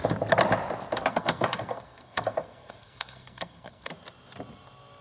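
A car seat being shifted and rocked on the floor of the car to settle it into position, making a rapid clatter of knocks and taps. The clatter is thickest in the first two seconds, then thins to occasional single knocks.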